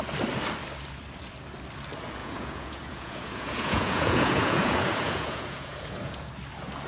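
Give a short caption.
Surf washing up on the beach.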